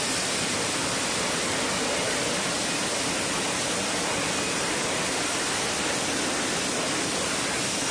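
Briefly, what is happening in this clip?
An F-35B Lightning II hovering for a vertical landing, its jet engine and lift fan giving a steady, loud roar.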